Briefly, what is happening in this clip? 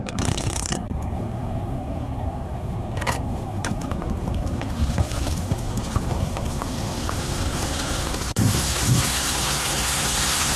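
Sliced onions sizzling in a hot frying pan after a few light clicks, the sizzle building gradually.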